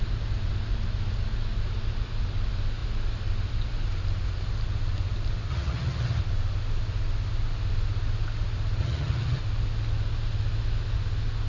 Inside another green house. Here with activated water sprinkler. The sound of the sprayed water in the long plastic folio tube.
international topographic field recordings, ambiences and scapes